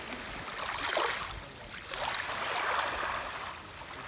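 Beach ambience: sea waves washing on the shore, swelling about a second in and again between two and three seconds.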